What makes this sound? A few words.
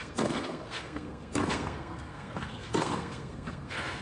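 tennis ball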